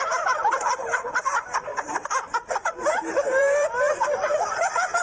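Several people laughing together, a continuous overlapping mix of chuckles and snickers.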